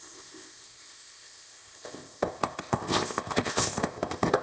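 A utensil stirring cake batter in a plastic tub: quiet at first, then from about two and a half seconds in, a fast run of clicks and knocks against the tub.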